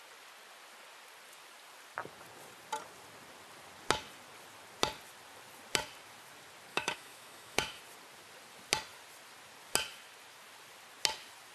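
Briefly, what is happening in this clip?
A hand-held stone hammer striking hot iron on a stone anvil.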